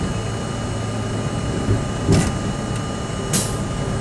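Subway train running slowly into a station, heard from inside the front car: a steady hum with a low thump just before two seconds in and two short hisses of air, one a little after two seconds and one about three and a half seconds in.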